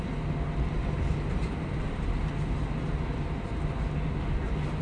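Inside an Airbus A320-family airliner's cabin: steady jet engine noise over a deep rumble from the wheels on the runway as the plane rolls along the ground, likely the takeoff roll.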